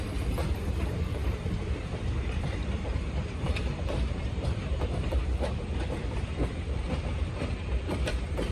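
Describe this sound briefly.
Vintage steel passenger coaches rolling past on the rails: a steady rumble of wheels with a few faint clicks over the rail joints, slowly fading as the train draws away.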